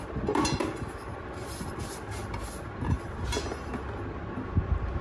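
A stainless-steel measuring cup knocking against metal vessels: a few sharp ringing clinks, the loudest about half a second in, with more around three and a half seconds and near the end.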